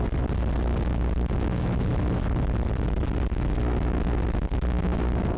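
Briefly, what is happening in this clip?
Tiny whoop quadcopter's brushed motors buzzing loudly as a steady stack of tones that shift in pitch with the throttle.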